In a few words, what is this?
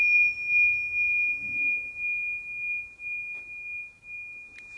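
bell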